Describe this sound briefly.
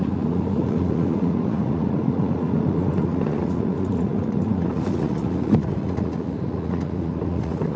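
Medium-size route bus's engine heard from inside the cabin.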